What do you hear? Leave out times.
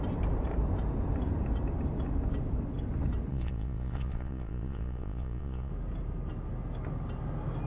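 1991 Chevrolet Caprice Classic's 305 V8 running at low road speed, heard from inside the cabin over road noise. Its note rises and falls a few times as the car speeds up, slows and turns.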